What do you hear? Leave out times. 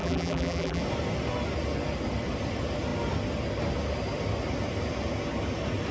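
Steady machinery noise during cargo-plane unloading. First comes a steady low hum with a higher whine and a few short repeated beeps.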